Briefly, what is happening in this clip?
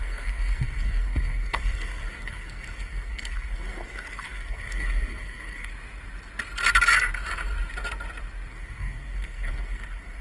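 Moving river water washing and splashing around a boat at the waterline, with a low wind rumble on the microphone.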